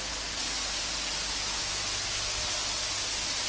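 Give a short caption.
Aeration bubbling from air stones in biofloc tanks, fed by a Resun LP-200 air pump: a steady, even hiss of churning, foaming water, with a low steady hum underneath.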